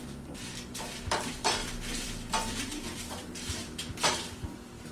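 Wooden spatula stirring dried chiles de árbol around a stainless-steel frying pan while they toast in a little oil: a series of irregular scrapes and knocks against the pan.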